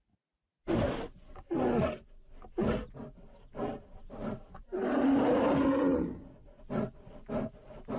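Lions growling in a run of short, rough bursts, with one longer, louder growl about midway; the sound starts abruptly about half a second in and cuts off sharply near the end.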